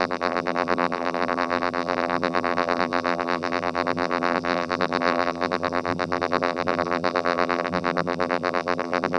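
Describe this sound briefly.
Bell 206 JetRanger helicopter running on the ground with its rotor turning: a steady, dense engine and rotor noise with a steady high turbine whine over it.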